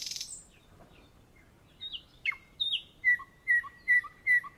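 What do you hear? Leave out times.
Woodland songbirds singing and calling.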